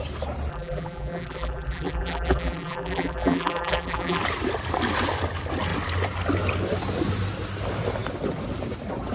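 Oars dipping and splashing as an inflatable boat is rowed through water so shallow that the oars push off the bottom, with a low wind rumble on the microphone.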